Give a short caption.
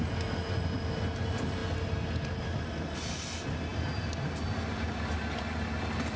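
Union Pacific diesel freight locomotives passing close by, sounding a multi-chime air horn: a brief blast.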